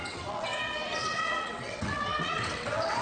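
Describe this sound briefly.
A basketball bouncing on an indoor court during play, with players' voices calling out, in the echo of a large sports hall.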